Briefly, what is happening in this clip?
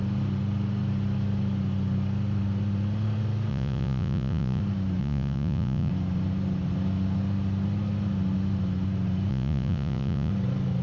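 Side-by-side UTV engine running under way, holding a steady pitch.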